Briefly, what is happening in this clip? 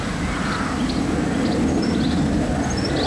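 Small birds chirping in short, scattered calls over a low steady background rumble.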